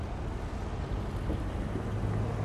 Berlin: Vermessungspunkt Friedel- / Pflügerstraße - Klangvermessung Kreuzkölln ::: 20.09.2013 ::: 13:16